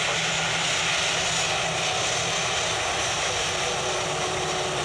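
Airliner jet engines running loud and steady, an unbroken roar with no rise or fall.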